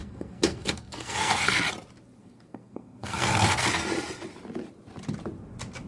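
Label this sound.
snow shovel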